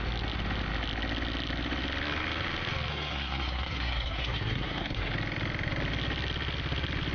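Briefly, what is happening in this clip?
Small off-road engines running steadily while riding along: a dirt bike carrying the camera and a small ATV just ahead.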